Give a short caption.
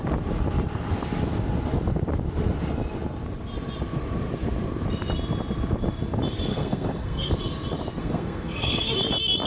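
Riding on a motorbike in road traffic: a steady rumble of the engine and wind, with vehicle horns beeping several times.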